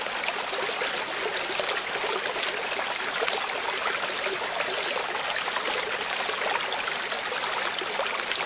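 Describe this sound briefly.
Shallow river running fast over flat rock shelves and small rapids: a steady, even rush of flowing water.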